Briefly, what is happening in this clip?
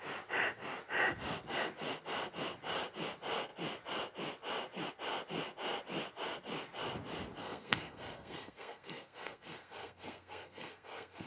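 Kundalini breath of fire: rapid, even, rhythmic breathing through the nose.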